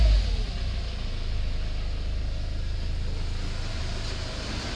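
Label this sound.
diesel engine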